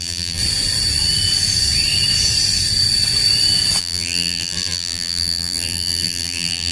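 Outdoor insect chorus: a steady high-pitched drone, with a short chirping call repeating a little more than once a second.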